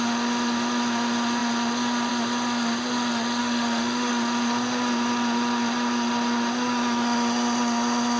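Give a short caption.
Electric countertop blender running steadily, puréeing dried chiles and garlic into a pozole chile sauce.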